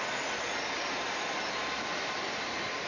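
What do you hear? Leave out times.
Great Western Railway Class 800 train running past on the line.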